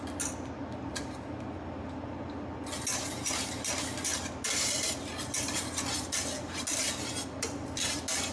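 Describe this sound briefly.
Wire whisk beating and scraping against a stainless steel saucepan as butter is whisked into a red wine beurre rouge, a stage of building the butter emulsion.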